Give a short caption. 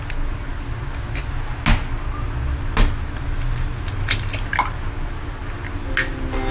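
Handling sounds of kitchenware.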